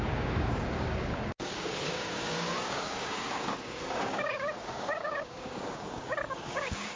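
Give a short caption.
Road traffic with heavy diesel trucks passing close by, among them a MAN dump truck, a loud steady rumble of engines and tyres.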